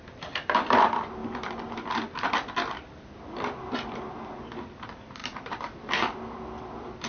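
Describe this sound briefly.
Plastic packaging and press-on nails being handled: irregular clicks and short crinkling rustles.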